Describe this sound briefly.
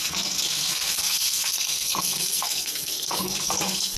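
Ghee sizzling and crackling on a hot tawa under a frying bathua paratha.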